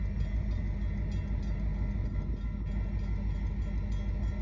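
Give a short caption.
Long freight train of covered hopper cars rolling past.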